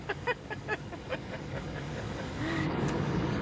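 A woman laughing in short bursts over a car's steady low running rumble, then a scratchy scrape about two and a half seconds in as an ice scraper is drawn across the frosted windscreen.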